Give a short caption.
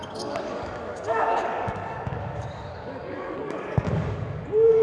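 Live sound of an indoor futsal game: players' shouts and short squeaks on the court.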